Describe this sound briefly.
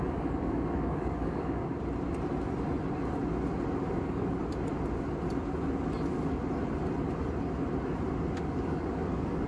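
Steady low rumble of an Airbus A321neo airliner's cabin in cruise: engine and airflow noise heard from a passenger seat.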